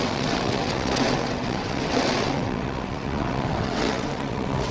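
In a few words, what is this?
rainstorm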